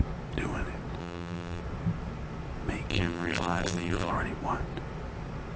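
A man whispering close to the microphone, with two sharp clicks in the first second before the whispering resumes.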